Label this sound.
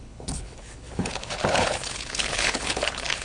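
plastic bag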